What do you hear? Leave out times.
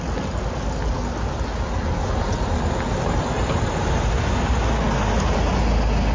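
Street noise with a steady low traffic rumble.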